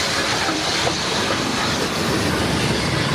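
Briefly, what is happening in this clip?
Rebuilt Bulleid West Country class steam locomotive No. 34046 and its coaches running in along a station platform close by: a steady rumble of wheels clicking over the rail joints.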